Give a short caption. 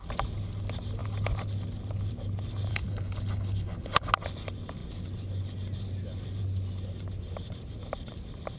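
Handling noise from a camera strapped to a walking dog's harness.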